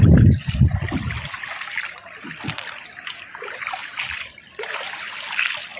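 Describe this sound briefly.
Water trickling and dripping around a small paddled boat, with scattered small drips and splashes.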